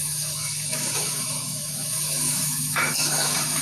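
Onions and garlic paste frying in oil in an aluminium kadai, sizzling steadily over a low hum. About three seconds in, tomato pieces go into the hot oil, which brings a sudden louder sizzle, and a metal spatula starts scraping and stirring the pan.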